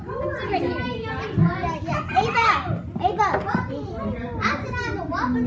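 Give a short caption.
Several young children talking and calling out over one another, their voices overlapping throughout.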